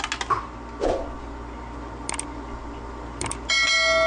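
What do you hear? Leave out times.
Clicks and knocks of utensils and feeding bottles being handled while lamb milk bottles are mixed.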